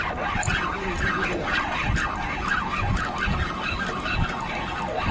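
Spinning reel being cranked to retrieve line, under irregular low rumbling bumps on the microphone.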